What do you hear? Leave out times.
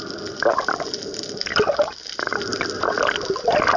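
Water heard through a camera held just under the sea's surface: a steady hiss with scattered faint clicks.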